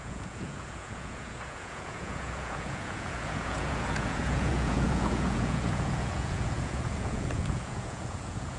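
1955 Dodge Royal Lancer with its factory "Red Ram" V8 and stainless steel exhaust driving past at low speed. The engine and exhaust grow louder as it comes closer, peak about halfway through, then fade as it moves away.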